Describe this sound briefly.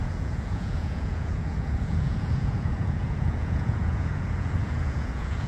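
Boeing 787-9 jet engines at takeoff power: a loud, deep rumble that slowly fades as the airliner rolls away down the runway.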